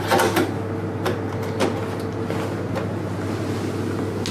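A few short knocks and taps from a metal rack-mount firewall being handled in its cardboard box, the loudest pair about half a second in, over a steady low hum.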